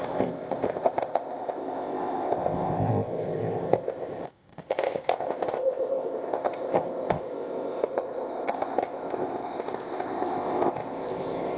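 Skateboard wheels rolling steadily over rough concrete, with scattered sharp clacks from the board. The rolling drops away briefly about four seconds in.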